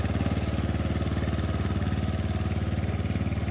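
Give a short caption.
Riding lawn mower engine running steadily at an even speed.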